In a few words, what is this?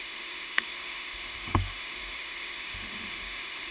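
waterfall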